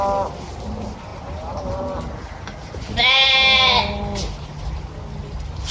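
Zwartbles lambs bleating: three calls, one trailing off at the start, a faint one about one and a half seconds in, and a louder, quavering bleat a little over two and a half seconds in lasting about a second.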